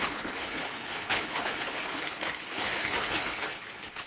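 Clear plastic packaging bag rustling and crinkling as it is handled and crumpled by hand.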